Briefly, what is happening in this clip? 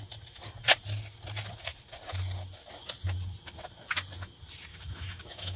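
Handling of a Birkenstock clog.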